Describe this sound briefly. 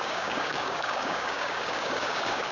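Shallow creek running steadily, with nylon tent fabric rustling and crinkling now and then as the tent is pulled out of its stuff sack.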